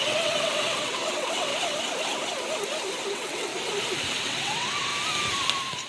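Electric motor and gear train of a radio-controlled rock crawler whining as it creeps over tree roots, the pitch wavering with the throttle, over a steady hiss. Near the end the whine rises and falls, a few clicks sound, and it cuts off.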